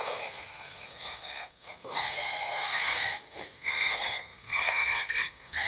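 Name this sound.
spray can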